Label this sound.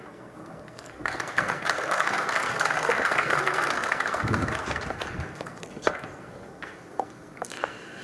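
audience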